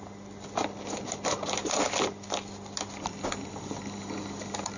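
A kitten pawing and nosing at a pencil under a sheet of paper on a desk: faint paper rustling and light clicks of the pencil, with one sharper click near the end.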